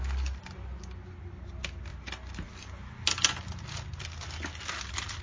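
Plastic anti-static bag crinkling and crackling as a motherboard inside it is handled and lifted out, with scattered sharp crackles and a louder burst of crinkling about three seconds in, over a steady low hum.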